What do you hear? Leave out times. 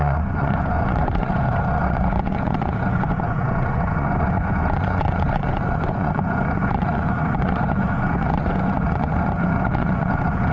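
Motorcycle engine running steadily at an even speed, with no revving up or down.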